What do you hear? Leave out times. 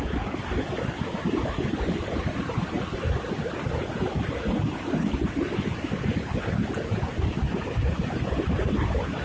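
Gusty wind buffeting the microphone over the steady rush of a shallow river running over riffles.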